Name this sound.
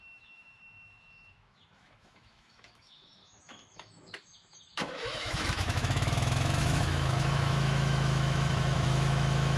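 mower engine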